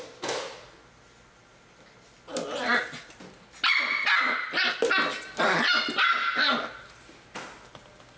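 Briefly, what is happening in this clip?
An eight-week-old puppy barking at an empty plastic water bottle.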